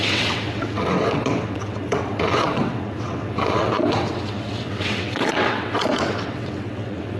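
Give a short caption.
Hand work on a machined metal part: irregular scraping and rubbing strokes, typical of filing or deburring, with light metallic knocks and clicks, over a steady low hum.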